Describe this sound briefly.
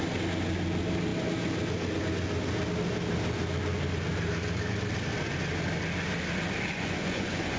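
A DXB-class diesel-electric locomotive hauling a freight train approaches and passes.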